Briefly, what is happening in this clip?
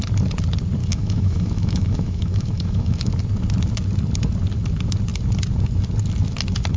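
Wood log fire burning in a fireplace: a steady low rumble of the flames under irregular sharp crackles and pops from the burning logs.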